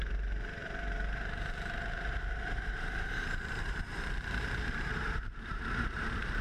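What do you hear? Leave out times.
Go-kart engine running steadily at speed, heard from on board the kart, its note wavering slightly through the corners over a heavy low rumble.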